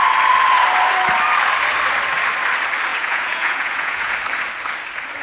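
Crowd applauding a player introduction, the clapping dying away gradually.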